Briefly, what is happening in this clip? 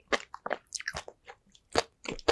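Close-miked chewing of sea grapes and flying fish roe.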